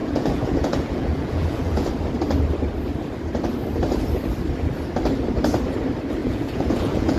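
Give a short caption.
Freight cars of CPKC train 112, mostly autoracks, rolling past close by: a steady, loud rumble of steel wheels on the rails with a rapid clickety-clack of wheels over the rail joints.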